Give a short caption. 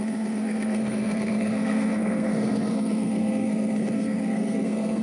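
Model railroad diesel passenger train running past close by.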